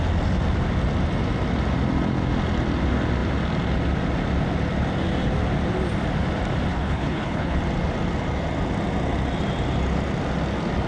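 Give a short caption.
Road traffic heard from a moving motorcycle: engines and tyre noise.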